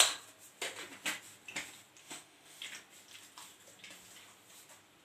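A string of short, sharp clicks and knocks, the loudest a fraction of half a second in, then about ten softer ones spaced roughly half a second apart over the next few seconds.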